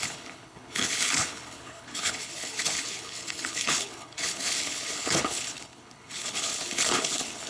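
Bubble wrap crinkling and rustling as it is cut open with a folding knife and handled, with a few sharper crackles every second or two.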